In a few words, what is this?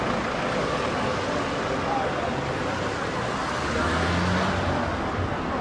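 traffic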